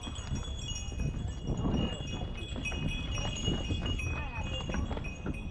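Bells on a passing string of donkeys jingling and ringing at several pitches at once, with the knock of hooves on stone steps.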